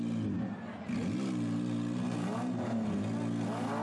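Minivan engines revving hard in a demolition derby, their pitch rising and falling, with a brief drop in level about half a second in.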